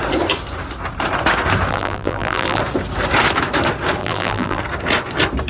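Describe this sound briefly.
Paper shooting target rustling and crinkling as it is handled right up against the microphone.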